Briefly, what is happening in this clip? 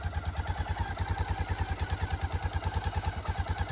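Honda XL600R's air-cooled single-cylinder four-stroke engine idling with an even, steady beat.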